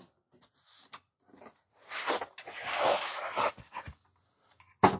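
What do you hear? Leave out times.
Unpacking a metal conveyor feeder from its cardboard box: cardboard scraping and bumping as the unit is slid out and set down on a table.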